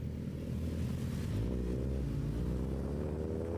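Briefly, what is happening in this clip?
Sport superbike engines accelerating.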